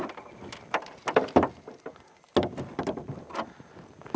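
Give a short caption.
A hooked trairão splashing at the water's surface as it is played on the line: a string of irregular splashes.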